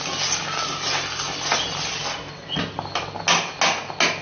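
A metal spoon stirring and scraping in a steel kadai, then knocking sharply against the pan about three times a second from about three seconds in, breaking up lumps of jaggery in the liquid.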